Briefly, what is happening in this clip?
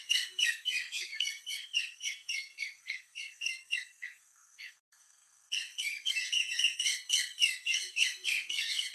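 Barred rail (sintar zebra) calling.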